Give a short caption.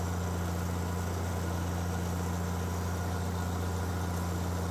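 Case tractor engine pulling a four-bottom plow through the soil, running under steady load at a constant, low, even pitch.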